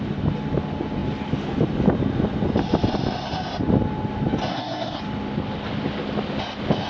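Boat engine running steadily at sea, a low even drone, with wind gusting on the microphone and choppy water splashing. There are two short bursts of hiss near the middle.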